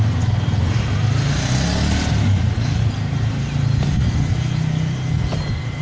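Low, steady rumble of a motor vehicle running, with a swell of higher road noise about two seconds in.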